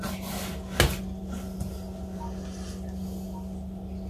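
A painting turntable being stopped after a spin: one sharp knock about a second in, over faint room tone with a steady low hum.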